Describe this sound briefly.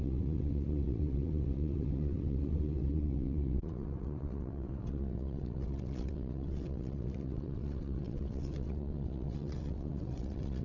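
Steady, loud low rumble of an airliner's jet engines and airflow heard from inside the passenger cabin, climbing after takeoff.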